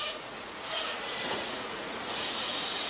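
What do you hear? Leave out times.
Sawmill machinery running.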